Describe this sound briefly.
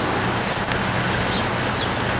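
Small songbirds chirping at a nest: scattered short, high chirps and slurred calls.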